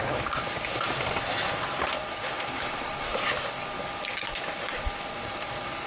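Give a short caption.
Spotted hyenas chewing and cracking bones.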